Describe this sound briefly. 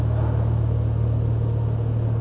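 Steady low drone of a ship's engine heard on board.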